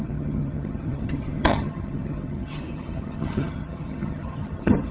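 Two sharp knocks about three seconds apart, the second deeper and louder, over a low steady background rumble.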